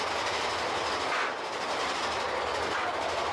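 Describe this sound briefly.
Mine-train roller coaster cars running along the track, a steady loud rumble and rattle with a couple of sharp clacks.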